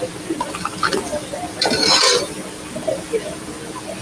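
Small clicks and knocks of a metal ladle working in a steel pot of soup as it is served into cups, with one louder, brief scrape about two seconds in.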